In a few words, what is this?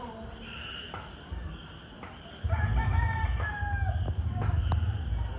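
rooster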